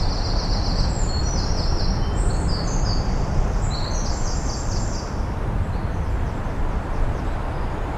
Norwich Southern Bypass, Norwich, UK - Underneath A47 Roadbridge (nearer centre)
Recorded with a Zoom H1n with 2 Clippy EM272 mics arranged in spaced AB.